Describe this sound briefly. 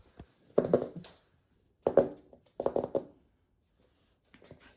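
Eurasier puppies whimpering and yipping in play.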